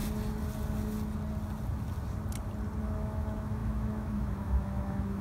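Steady low mechanical hum and rumble with a constant droning tone, and one light click about two and a half seconds in.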